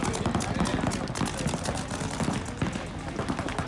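Paintball markers firing in rapid strings of many shots a second, with the fire thinning out about halfway.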